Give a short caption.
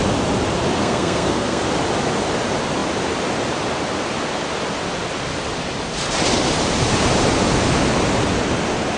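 Ocean surf.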